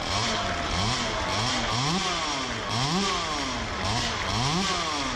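Vehicle engine revved again and again in short blips, its pitch climbing and dropping roughly once or twice a second.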